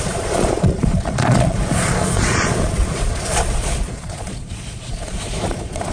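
Rustling and scuffing in forest leaf litter, with footsteps and handling noises and a sharp knock or snap about a second in.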